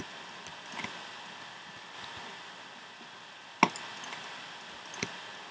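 Clicks of a computer keyboard and mouse over a steady hiss: a few light clicks, then a sharp click a little before four seconds in and another about a second later.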